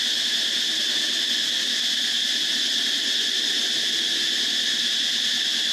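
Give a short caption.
Steady, unbroken high insect drone.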